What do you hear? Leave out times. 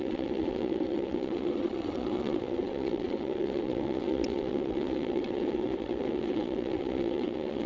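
Classic luge board's urethane wheels rolling fast on asphalt, a steady roar mixed with wind rushing past the helmet camera, with a few sharp ticks.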